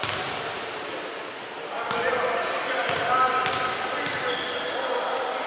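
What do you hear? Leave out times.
Basketball game noise in an echoing sports hall: a ball bouncing on the hardwood floor, sneakers squeaking in short, high chirps, and players, coaches and spectators calling out.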